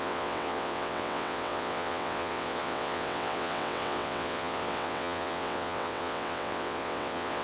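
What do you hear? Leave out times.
Steady, even rushing noise with no distinct events or tones.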